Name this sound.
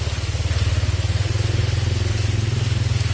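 motorbike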